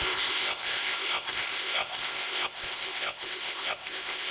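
Starter motor cranking a Honda H22 2.2-litre DOHC VTEC four-cylinder for a compression test on cylinder one. The steady whir has an even pulse about every two-thirds of a second.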